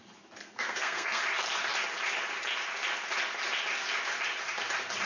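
Audience applauding, starting abruptly about half a second in and holding steady: a dense patter of many hands clapping.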